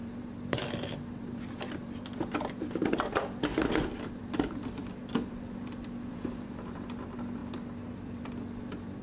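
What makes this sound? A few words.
printer parts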